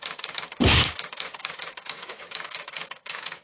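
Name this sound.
typewriter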